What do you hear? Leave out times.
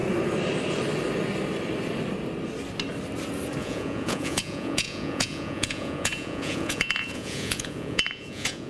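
Hand hammer striking a red-hot knife blade on a steel anvil to flatten it.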